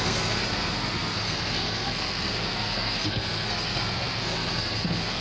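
Steady hiss of heavy typhoon rain and floodwater, with a backhoe's diesel engine running underneath as a low, steady hum.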